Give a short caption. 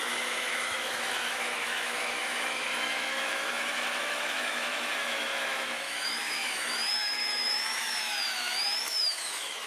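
Electric variable-speed machine polisher with a foam pad, set to speed three of six, running while it buffs polishing compound into the clear coat of a motorcycle fuel tank.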